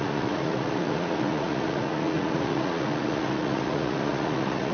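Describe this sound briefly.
Steady background hum and hiss, with one constant low tone held throughout, as from a fan or air-conditioning unit running in a small room.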